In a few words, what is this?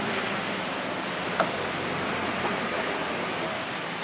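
street stall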